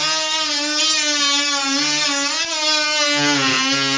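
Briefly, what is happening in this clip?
Milwaukee 12 V oscillating multi-tool cutting through timber floorboards: a steady high buzz whose pitch dips and recovers again and again as the blade bites into the wood.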